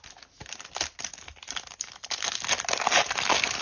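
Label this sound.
card pack wrapper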